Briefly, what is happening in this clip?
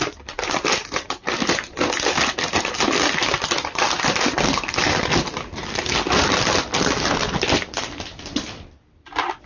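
Packaging wrap crinkling and rustling as it is handled and pulled off a freshly unboxed keyboard, in uneven bursts with short pauses.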